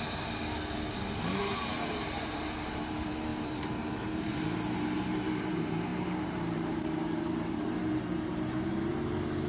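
An engine running steadily, its pitch wavering and shifting a little, with a change in the sound about a second in.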